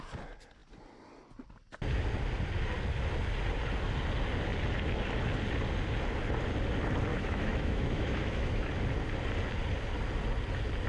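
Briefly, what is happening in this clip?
Wind blowing across the camera microphone, mixed with mountain bike tyre rumble on a dirt road.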